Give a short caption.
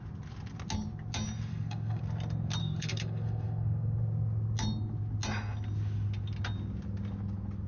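Sharp metallic clicks of a click-type torque wrench and socket as the flywheel-to-crank bolts are re-checked at torque, one or two clicks per bolt at irregular intervals, over a steady low hum.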